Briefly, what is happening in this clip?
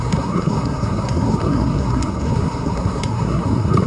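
Wind and road rumble picked up by a bicycle's handlebar-mounted GoPro Hero 2 as the bike rolls along a paved path: a steady low rush with a faint steady whine above it.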